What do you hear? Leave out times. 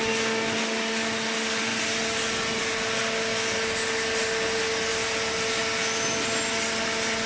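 Hydraulic power unit of an automatic horizontal paper baler running steadily: an electric motor and pump giving a constant-pitch drone over an even hiss.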